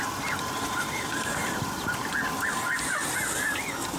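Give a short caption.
Farmyard poultry calling.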